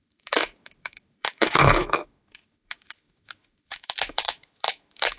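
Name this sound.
velcro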